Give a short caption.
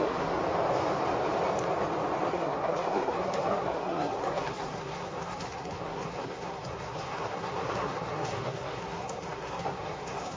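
Running noise inside the passenger car of the former Seibu Red Arrow limited express, heard as a steady rumble of wheels on rail with light clickety-clack.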